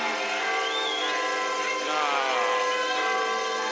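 A steady drone of several held tones, with a brief wavering pitch glide about a second in. A man's voice says "No" about two seconds in.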